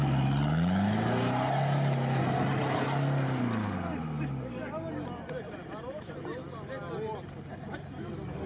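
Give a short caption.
A 4x4 off-road vehicle's engine revving up and back down several times under load in deep mud, holding a steady note between the revs.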